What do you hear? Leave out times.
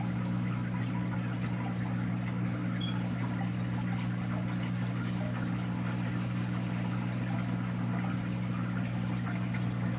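Saltwater reef aquarium's circulation pumps running: a steady low electric hum with water moving through the tank over it.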